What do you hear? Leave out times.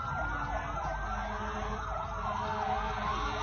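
Several emergency-vehicle sirens wailing at once, their rising and falling tones overlapping, with car horns honking in short blasts throughout.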